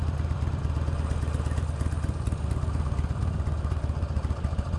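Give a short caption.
Buell XB12SS's air-cooled V-twin engine running as the motorcycle rolls slowly through traffic.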